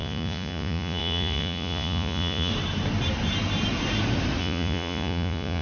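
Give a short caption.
Busy road traffic: steady engine noise of passing cars and trucks.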